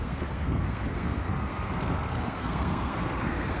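Steady low wind rumble on the microphone of a camera carried on a moving bicycle.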